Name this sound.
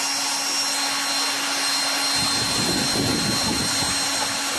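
power drill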